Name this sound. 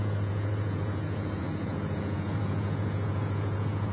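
tractor engine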